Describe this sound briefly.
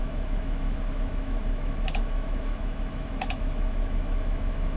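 Sharp, scattered clicks of a computer mouse, a dozen or so, several coming in quick pairs like double-clicks, over a low steady hum.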